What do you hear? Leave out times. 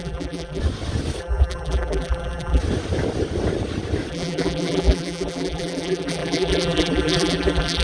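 Colas Rail Class 66 diesel locomotives and tank wagons of a railhead treatment train passing slowly, with the locomotive's EMD two-stroke V12 engine giving a steady low drone.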